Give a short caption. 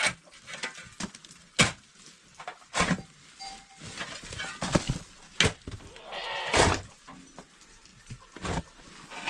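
Goats bleating several times, among frequent sharp knocks and clatter.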